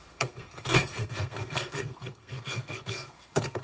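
Farrier's hoof rasp filing a horse's hoof wall around the nail ends in repeated rough strokes, about two a second.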